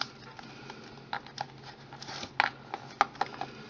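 About ten light, irregular clicks and taps of a small sculpting tool and fingers working polymer clay against a stone on a worktable, over a faint steady hum.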